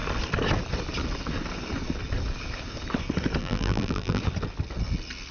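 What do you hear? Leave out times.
Mountain bike riding fast down a dirt and rock forest trail: tyres running and crunching over the ground, with frequent knocks and rattles from the bike over roots and stones.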